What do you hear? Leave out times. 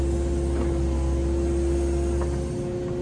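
Kubota 080 mini excavator's diesel engine running.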